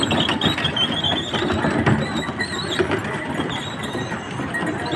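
Wooden axles of passing ox carts squealing, the 'singing' of the carro de boi: a high whine over the clatter of the carts and street noise.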